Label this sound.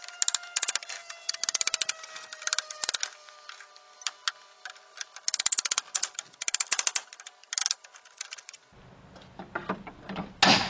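hammer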